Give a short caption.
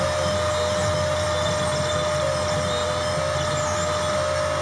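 Desktop three-axis CNC router-engraver running a job.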